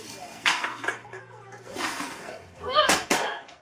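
Crushed aluminum cans clattering together and a plastic bag rustling as the cans are handled and bagged. There is a sharp clatter about a second in and more near the end, along with a brief voice.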